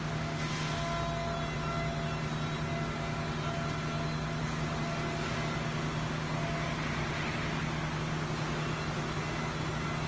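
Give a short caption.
Industrial plastics-processing machinery running steadily.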